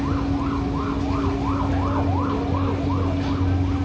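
A siren in a quick up-and-down yelp, about three rises and falls a second, fading near the end, over a steady low hum.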